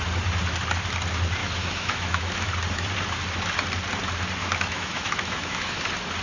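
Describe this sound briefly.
Steady rain falling on a tin roof and on three inflated balloons, with many separate drop taps.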